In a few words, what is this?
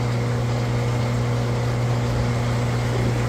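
aquarium pump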